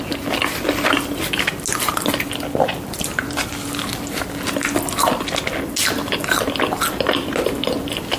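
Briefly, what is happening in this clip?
Close-miked chewing and biting of naan dipped in curry.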